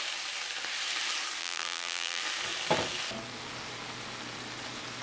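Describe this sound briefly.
Ground meat sizzling in a cast-iron skillet, with a few short knocks and scrapes of a wooden spatula against the pan. The sizzle shifts suddenly in level a few times.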